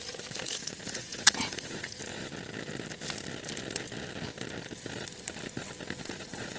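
Eggs frying in a nonstick pan over a small gas canister stove: an even, soft sizzle with scattered crackles and a few sharper pops. The stove is sputtering, turned down so low that its flame won't burn steadily.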